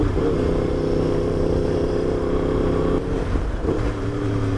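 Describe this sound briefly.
Yamaha YZF-R1M's crossplane inline-four with an Akrapovic full exhaust system, heard from the rider's seat while riding.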